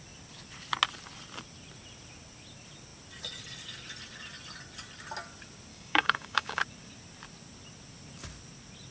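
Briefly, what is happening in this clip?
Scattered sharp metal clinks and knocks as a stainless gooseneck kettle and small metal cookware are handled on a canister gas stove. Insects chirp steadily in the background.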